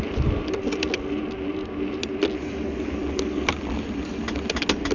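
A bicycle riding along a paved path: a steady hum of tyres and moving air, with scattered sharp clicks and rattles from the bike.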